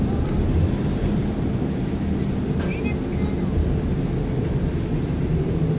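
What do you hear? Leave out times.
Steady engine drone and road rumble heard from inside a moving city bus.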